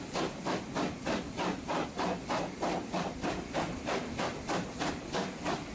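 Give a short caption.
Steam locomotive chuffing steadily under way.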